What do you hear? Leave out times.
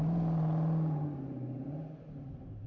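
Car engine revving.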